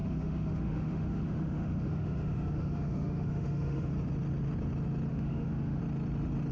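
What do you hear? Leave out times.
Motorcycle engine running at a steady cruise.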